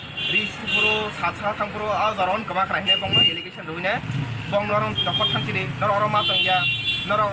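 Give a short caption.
A man talking over roadside traffic.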